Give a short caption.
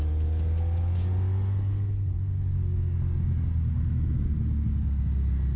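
Honda ST1300 Pan European's V4 engine running through a Delkevic aftermarket exhaust while being ridden, heard from on the bike.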